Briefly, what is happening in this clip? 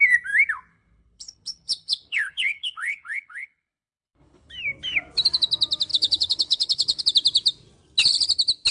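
White-rumped shama (murai batu) singing loud, varied phrases of rapid repeated notes and trills, broken by short pauses.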